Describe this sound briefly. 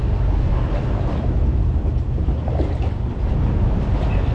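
Steady wind buffeting the microphone, a low rumble, over choppy water lapping around the boat and dock pilings.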